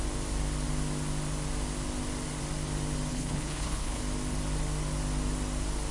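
A steady low hum with a hiss over it.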